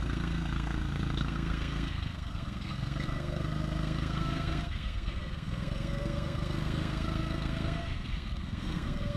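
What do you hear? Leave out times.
Go-kart engine heard from onboard the kart, running at full throttle in short pulls: its pitch climbs again and again as it accelerates out of the corners and drops back when the driver lifts for the next one.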